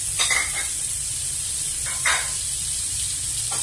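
Food frying in hot oil in a pan, sizzling steadily, with three short, louder noises about half a second in, a little after two seconds, and near the end.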